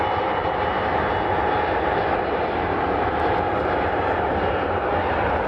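Twin rear-mounted turbofan engines of a Bombardier CRJ900 regional jet rolling along the runway: a steady, loud jet rush with a faint whine.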